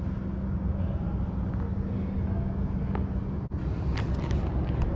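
Steady low hum of a large indoor hall, with a few faint clicks and taps between about three and five seconds in and a momentary drop-out in the sound just before four seconds.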